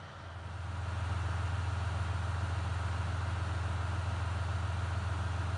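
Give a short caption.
DF200 diesel-electric freight locomotive running close by.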